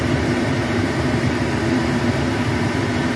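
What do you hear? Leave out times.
Steady mechanical hum with faint steady tones, like a running fan or appliance motor.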